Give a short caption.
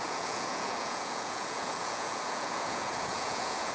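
Propane torch flame burning steadily with a constant hiss while it heats an aluminum boat hull and melts an aluminum brazing rod.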